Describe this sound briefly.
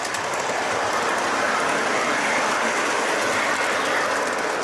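Model train running on metal track, heard from a flat car at the rear of the train: a steady rattle of metal wheels on the rails, with fine quick clicks over it.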